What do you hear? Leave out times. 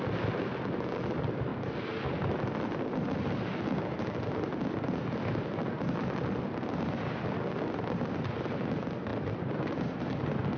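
Aerial fireworks going off in a dense, continuous barrage of overlapping bangs and crackle.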